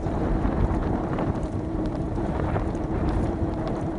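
Wind buffeting the microphone of a moving e-bike, mixed with faint knocks and rattles as the bike rides over a warped concrete-slab cycle path; a steady hum runs underneath.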